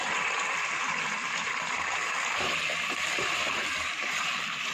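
Raw chicken pieces sizzling steadily in hot oil in a pot as they are stirred with a wooden spoon, with a few soft knocks of the spoon against the pot.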